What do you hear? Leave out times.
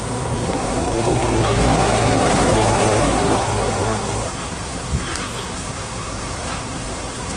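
Roadside traffic noise on a snow-covered road: a steady rumble of running vehicle engines.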